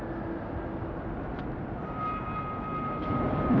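A pause in a man's speech filled with the steady hiss and rumble of an old public-address hall recording. A thin, steady whistle-like tone sounds from about halfway through until the voice comes back at the very end.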